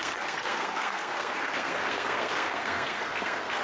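A congregation applauding: dense, steady clapping from many hands.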